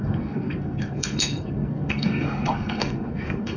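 Small tabletop handling sounds: two sharp clicks about one and a half seconds in, the second much the louder, then a run of light ticks and scrapes. These come from a wooden tasting spoon being set down and a cap being screwed back onto a glass hot-sauce bottle.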